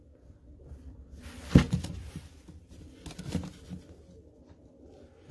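Domestic pigeons in a nest box, heard faintly and low. A sharp knock comes about one and a half seconds in, and a softer one a couple of seconds later.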